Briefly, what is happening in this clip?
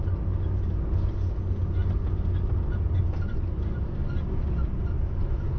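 Heavy truck's diesel engine and tyres, a steady low drone heard from inside the cab while cruising on the highway.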